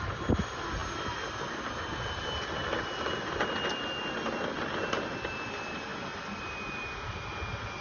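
Bell 206 LongRanger's turbine engine winding down after shutdown, its whine falling slowly in pitch as the main rotor slows. A single sharp knock comes about half a second in.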